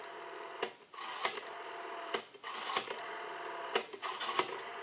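Rotary dial of a Western Electric 500 desk telephone being wound to the finger stop and released digit after digit, with sharp clicks each time it is pulled round and let go as it spins back. The dial returns smoothly. A steady hum runs underneath.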